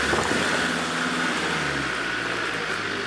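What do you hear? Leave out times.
Land Rover Defender Td5's five-cylinder turbodiesel working slowly over a rocky off-road track.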